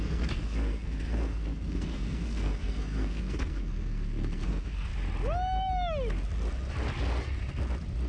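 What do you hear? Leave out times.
Wind rushing over the microphone with a steady low rumble from the trolley rolling along the roller zipline's rail.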